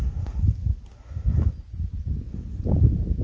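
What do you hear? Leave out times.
Footsteps on dry ground and handling of a hand-held camera.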